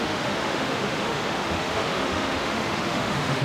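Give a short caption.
Steady rushing room noise with no speech.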